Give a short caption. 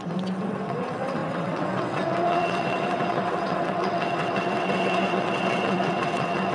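Clausing 6903 metal lathe running.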